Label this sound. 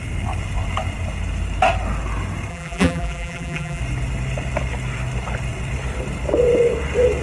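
pigeon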